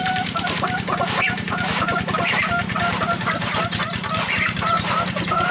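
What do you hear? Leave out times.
Knife blade striking and shaving a thick green bamboo trunk in a steady run of sharp strokes.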